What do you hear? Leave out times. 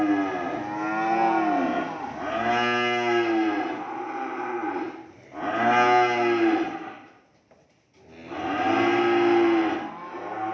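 Cattle mooing over and over.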